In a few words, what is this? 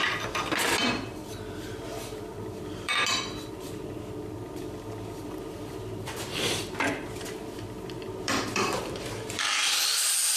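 angle grinder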